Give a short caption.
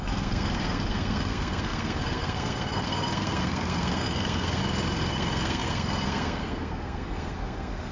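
Distant jackhammer hammering steadily amid street traffic noise.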